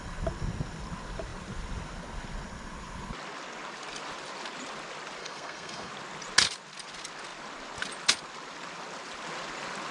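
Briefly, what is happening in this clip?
A creek flowing, a steady rushing hiss.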